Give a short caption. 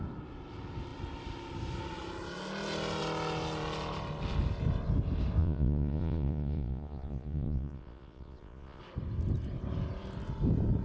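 Engine and propeller of a 1/3-scale radio-controlled Mitsubishi A6M Zero in flight, making two passes.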